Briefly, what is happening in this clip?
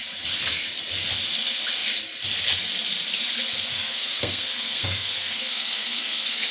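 Tap water running steadily into a bathtub, a continuous even hiss.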